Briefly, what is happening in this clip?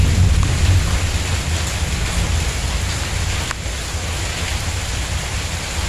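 Steady rain falling on a tiled courtyard.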